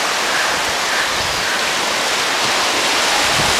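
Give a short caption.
Steady rushing of shallow surf washing over sand, mixed with wind.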